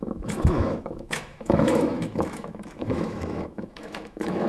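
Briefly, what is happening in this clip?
Irregular scraping, rubbing and clinking of small objects handled on a wooden desk, with sharp clicks and scratchy rustles coming in uneven bursts.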